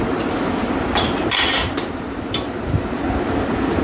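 A handful of sharp metal clinks and knocks, the loudest about one and a half seconds in, from handling an opened aluminium pressure cooker and its lid, over a steady low background noise.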